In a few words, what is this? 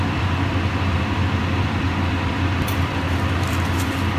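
spoon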